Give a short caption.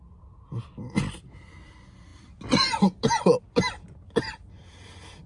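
A man coughing in a fit after a hit from a vape.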